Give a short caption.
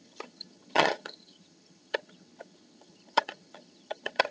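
Scattered clicks, knocks and a few sharper snaps from handling a plastic ammo box and cartridges at a shooting bench, with no rifle shot fired.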